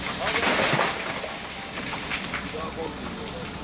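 A low rumble from the collapsing tunnel, rock and debris coming down inside it, with a louder rushing surge about a second in. Faint men's voices can be heard under it.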